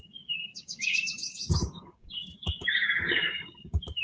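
Small birds chirping and twittering: high whistled notes, a fast trill about a second in, and a buzzy call around three seconds in.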